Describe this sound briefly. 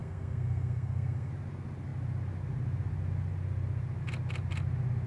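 Diesel locomotives of an approaching freight train, a low engine rumble growing steadily louder.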